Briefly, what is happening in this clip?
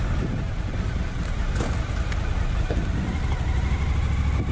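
Motorcycle engine running at low speed as the bike rolls slowly, heard from a helmet-mounted camera as a continuous low rumble.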